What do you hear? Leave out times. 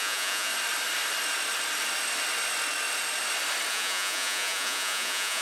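Milling machine running with an end mill cutting metal.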